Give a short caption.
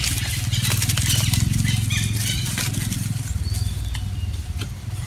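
Young macaques wrestling on dry leaves: scuffling and rustling with many small clicks and a few brief squeaks.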